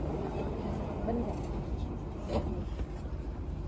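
Steady low rumble inside a Dubai Metro train cabin at a station as the doors close, with a brief knock about two and a half seconds in.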